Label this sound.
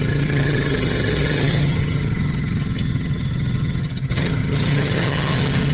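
motorcycle engine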